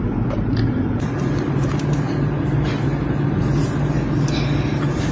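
Steady low hum throughout, with a few faint light clicks.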